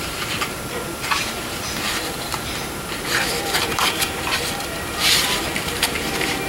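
Hands handling small camcorder accessories and their packaging: scattered light clicks and taps with brief rustles, the loudest a short rustle about five seconds in.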